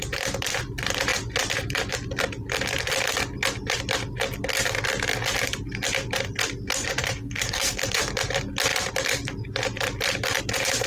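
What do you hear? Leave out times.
ShengShou 3x3 speed cube turned fast by hand during a timed solve.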